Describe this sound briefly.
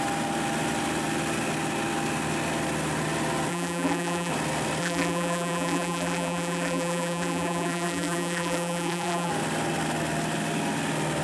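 Kubota L5018 tractor's diesel engine running steadily under load while it drives a rotary tiller through the mud.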